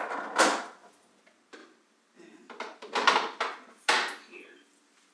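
Food containers and bins being handled and set down on refrigerator shelves: a few short clatters and scrapes with pauses between, the loudest just past two and a half seconds in.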